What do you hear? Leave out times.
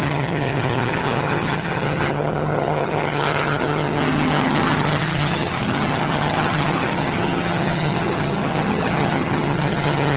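Supermarine Spitfire's V12 piston engine running at power through low fly-bys, with its pitch dropping each time the aircraft passes.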